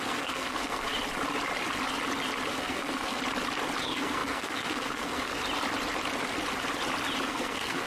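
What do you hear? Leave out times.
Steady trickling and flowing of a small stream.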